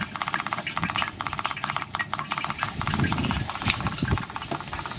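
Hot distilled fuel trickling from a waste-oil still's outlet pipe into a plastic jerrycan, with a fast, even crackle.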